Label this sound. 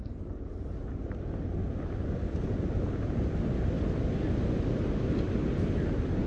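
wind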